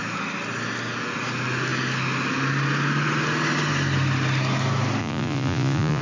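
Road traffic: a motor vehicle's engine humming and its tyres hissing as it passes on the street, growing louder to its loudest about four seconds in, then easing off.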